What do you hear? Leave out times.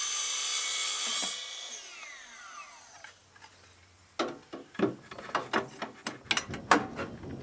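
Ryobi brushless cordless track saw cutting plywood.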